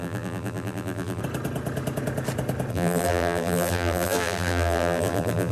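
Motorcycle engine idling with a rapid, even pulse, then revved in a few quick blips from about two and a half seconds in, each rising and falling in pitch.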